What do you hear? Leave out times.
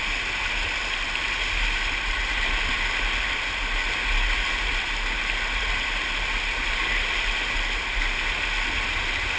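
River whitewater rapids rushing steadily around rocks.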